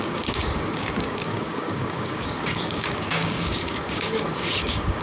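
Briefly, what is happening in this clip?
Scattered small clicks, taps and scrapes of a circuit board being pressed down by hand onto double-sided tape inside a plastic TV back cover.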